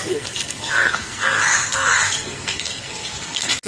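A bird calling three times in quick succession, the calls about half a second apart, with a couple of sharp knocks right at the start.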